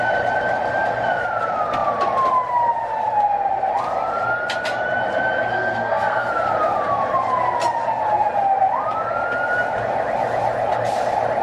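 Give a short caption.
A siren wailing over a steady hiss. Its tone jumps up quickly, climbs slowly.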